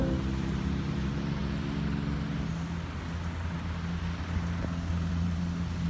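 Steady road traffic noise of passing and idling cars, an even hum of engines and tyres, as the last plucked guitar notes fade out at the start.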